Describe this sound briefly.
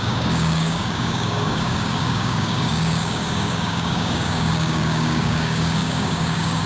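Carlton SP8018 TRX stump grinder running hard, its cutter wheel grinding into an oak stump. The engine note shifts and swells several times as the wheel bites and sweeps through the wood, over a steady loud grinding noise.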